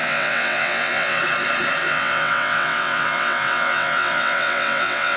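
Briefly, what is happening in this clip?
Hand-held hair dryer running steadily, blowing air across wet acrylic paint on a canvas to spread it and open up cells.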